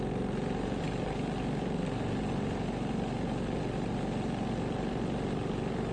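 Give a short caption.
Racing go-kart engines idling steadily while the karts stand still, with no revving.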